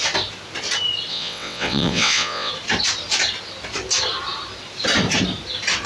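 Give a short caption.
Forearms and hands striking the wooden arms and trunk of a Wing Chun wooden dummy.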